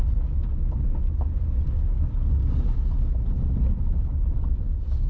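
Tata Nexon driving slowly along a rough dirt forest track, heard from inside the cabin: a steady, deep rumble of tyres, suspension and engine.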